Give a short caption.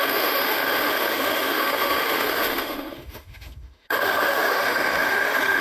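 Electric motor turning a homemade cable drum made from a steel wheel rim, running steadily.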